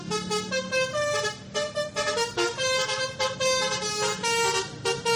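A horn playing a quick tune: a string of short, loud notes that change pitch several times a second, starting and stopping abruptly.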